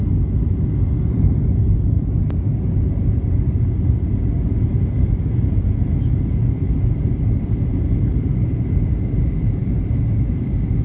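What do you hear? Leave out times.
Steady low rumble of cabin noise inside a Boeing 737-800 in flight on approach to landing: airflow and its CFM56-7B engines, with a faint steady high whine above the rumble.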